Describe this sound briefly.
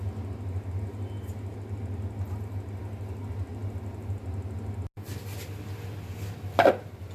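A steady low rumble.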